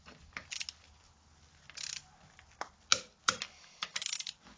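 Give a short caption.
Click-type torque wrench tightening a van's wheel fixings in turn. Sharp ratchet clicks come singly and in small groups, and the wrench clicks as each fixing reaches its set torque of 240 N·m.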